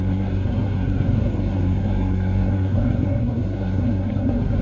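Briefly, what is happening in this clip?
Jeep Cherokee XJ engine idling steadily at the tailpipe just after a cold start, having sat unused for weeks.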